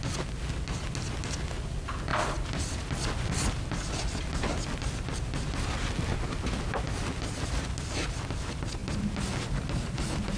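Chalk writing on a blackboard: a string of short, sharp taps and scratches as the chalk strikes and drags, the sharpest about six and a half seconds in, over a steady low room hum.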